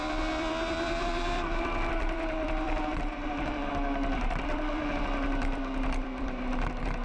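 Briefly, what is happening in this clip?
Vehicle engine running at sustained revs.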